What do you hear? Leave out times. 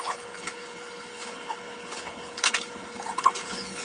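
Scattered clicks and knocks of a screwdriver and plastic housing parts as a Cuisinart drip coffee maker is reassembled.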